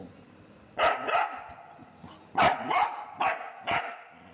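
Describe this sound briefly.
Golden retriever barking: about seven short, sharp barks, several in quick pairs, with pauses between them.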